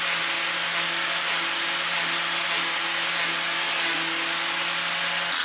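Angle grinder mounted on an Elliott 10M shaper, grinding a hardened steel roller at a heavy 6 thou depth of cut: a steady grinding hiss over a motor hum that stops abruptly near the end. The owner judges the cut a bit too much for the grinder.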